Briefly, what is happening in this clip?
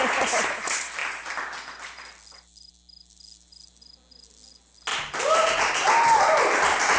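Studio audience applauding.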